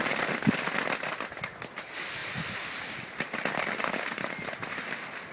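Plastic ground sheeting rustling and crackling as it is moved and handled, with irregular clicks over a swelling and fading hiss and a soft knock about half a second in.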